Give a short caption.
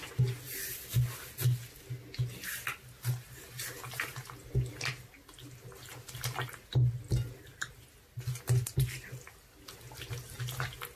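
Thick, glossy slime being stirred and kneaded by hand, making irregular wet, sticky clicks and pops.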